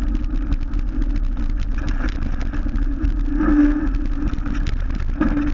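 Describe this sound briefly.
Mountain bike rolling fast downhill over a rough dirt trail, heard on a handlebar-mounted action camera: a steady, loud low rumble of wind and tyre noise, with scattered knocks and rattles as the bike hits bumps.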